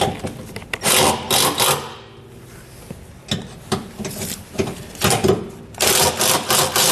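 Cordless impact driver running in several short bursts, hammering as it snugs down button-head cap screws into a steel frame bracket.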